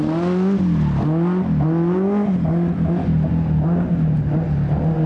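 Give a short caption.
Rally car engine being driven hard on a special stage, revving up and falling back again and again as the driver works through the gears and corners.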